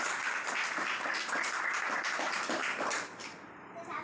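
Applause: a few people clapping by hand at an uneven, dense rate, which stops about three and a half seconds in.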